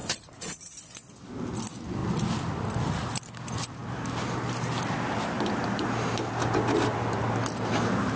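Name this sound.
metal clicks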